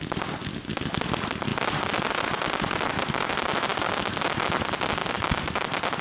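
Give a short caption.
Aerial fireworks: a few separate shell bursts.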